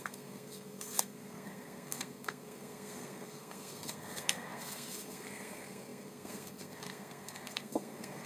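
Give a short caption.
Origami paper being folded and creased by hand: soft paper rustles with scattered sharp clicks and taps, over a low steady hum.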